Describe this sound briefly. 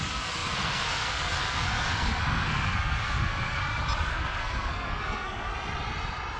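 Xicoy X-45 model gas turbine of a radio-controlled jet whining as the plane flies past.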